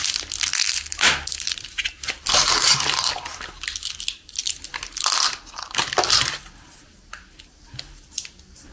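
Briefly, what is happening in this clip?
Clear plastic wrapper crinkling and tearing as a small candy is unwrapped by hand.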